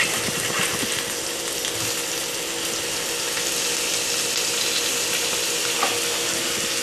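Seasoned lake trout fillets sizzling steadily as they sear in oil in a hot enamelled cast-iron skillet, with a few light clicks scattered through.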